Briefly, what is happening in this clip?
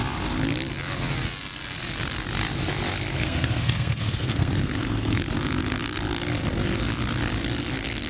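Several motocross bikes racing on a dirt track, their engines revving up and easing off over and over as they take the jumps and bends.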